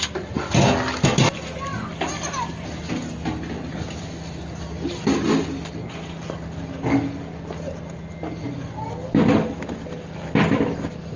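Background voices of children and adults talking, with a few sharp knocks: two close together about half a second in and two more near the end.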